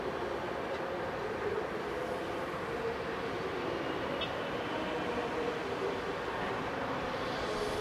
stuttgart, viewing platform of main station
On the viewing platform of the railway station tower.
Stuttgart, Deutschland, 15 August 2011